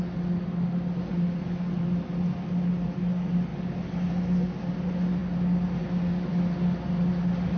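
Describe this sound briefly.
Forage harvester chopping standing maize, with the tractor pulling the trailer alongside: a steady machine drone with a strong low hum, slowly getting louder as they come closer.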